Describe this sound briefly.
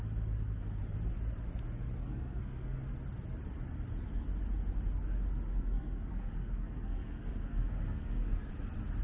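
Road traffic: cars and a van driving past on a street.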